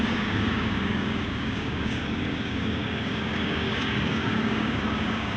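Steady rumble and hiss of road traffic, with no single event standing out.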